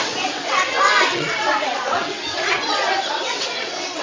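Several children chattering and calling out at once, their voices overlapping.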